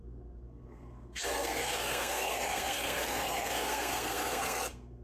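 A steady hiss of rushing air or spray, starting abruptly about a second in and cutting off sharply about three and a half seconds later.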